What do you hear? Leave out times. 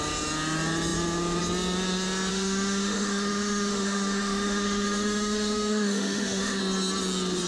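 GoPed GoQuad's small two-stroke engine running at high revs under racing load.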